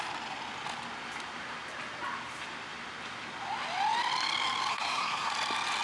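Small electric motor of a Lightning McQueen remote-control toy car whining up in pitch about three and a half seconds in and then running at a steady high whine. A single sharp click about a second after it starts.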